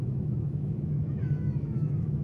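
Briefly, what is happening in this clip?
Steady in-flight cabin noise of a Boeing 787-9, a deep even rumble of engines and airflow heard from a window seat.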